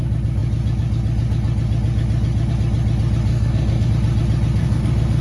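Chevrolet 454 big-block V8 idling steadily on its first test run after being installed as a replacement engine.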